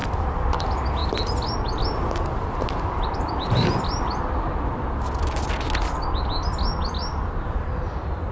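Small birds chirping in three short bursts of quick, down-curving chirps, over a steady low rumble. A few sharp clicks and a brief hiss come about five and a half seconds in.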